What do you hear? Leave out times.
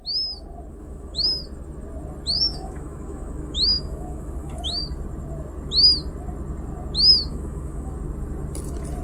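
Newly hatched quail chick peeping.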